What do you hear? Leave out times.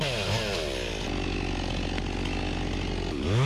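Deere 27D mini excavator's diesel engine running under hydraulic load.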